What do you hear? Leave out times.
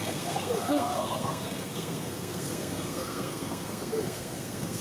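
Birds singing.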